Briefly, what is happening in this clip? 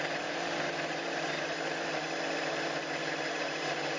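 A drone's motors and propellers running steadily, heard through the onboard camera's microphone as a loud, constant whirring drone whose pitch wavers only slightly.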